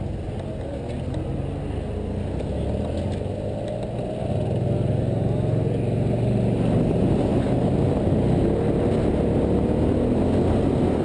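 Motorcycle engine running close to the microphone, getting louder about four seconds in with its pitch climbing as it accelerates away.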